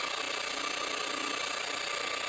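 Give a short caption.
Car alternator converted into a 36 V brushless (BLDC) motor, running at a steady speed off a BLDC controller: a steady whine of several tones over a rough mechanical hum.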